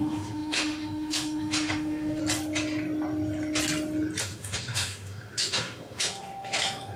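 Eating sounds: a man chewing and working rice by hand, heard as irregular soft clicks and smacks about once or twice a second. A steady low hum runs underneath and stops about halfway through.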